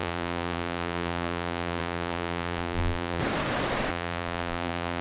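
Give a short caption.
A stream running high, white water rushing over rocks in a steady rush.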